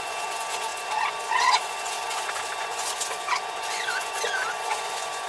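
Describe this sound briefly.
Aluminium foil crinkling and rustling as it is folded tightly around a whole fish, with a few short, faint squeaks.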